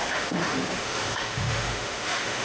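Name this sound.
hand plane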